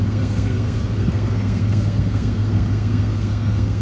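Ram 1500 TRX pickup's supercharged 6.2-litre V8 and road noise heard from inside the cab while driving: a steady low drone that neither rises nor falls, with no revving.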